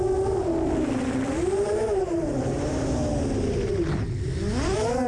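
Onboard sound of an ImpulseRC Alien 6-inch FPV race quadcopter's brushless motors whining in flight, the pitch rising and falling constantly with the throttle, over a low rumble. The pitch climbs sharply about four and a half seconds in, then drops back.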